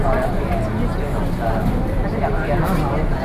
Taipei Main Station - Ticket office
Waiting in front of the Ticket office, Sony PCM D50 + Soundman OKM II
26 July 2013, ~14:00